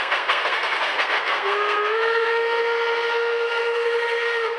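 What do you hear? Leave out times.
Two narrow-gauge steam locomotives, a K-27 and a K-36 Mikado, working hard with rapid, even exhaust chuffs.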